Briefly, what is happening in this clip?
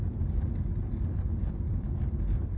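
Car driving on a wet road, heard from inside the cabin: a steady low rumble of engine and tyre noise.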